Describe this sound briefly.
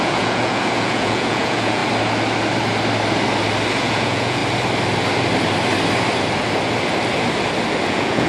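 Sea surf breaking and washing over a rocky shoreline: a steady rush of water.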